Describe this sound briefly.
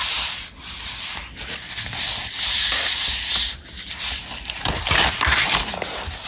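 Paper rustling and crinkling as the pages and inserts of a handmade junk journal are turned and handled.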